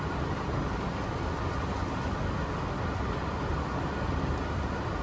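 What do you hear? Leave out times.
Steady low rumble and hum inside a moving automated airport people-mover train car.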